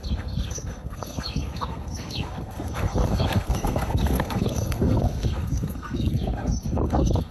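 A horse's hooves thudding on soft arena sand at a lope, louder as it passes close around the middle and loudest near the end. Small birds chirp faintly above the hoofbeats.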